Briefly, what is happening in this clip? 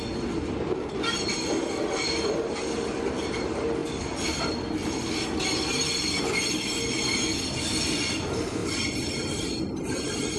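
A green KAI diesel multiple unit running past at close range on a curved street-side track. Its wheels squeal against the rails in long stretches over a steady rumble from the train.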